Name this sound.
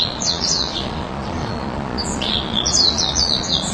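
bird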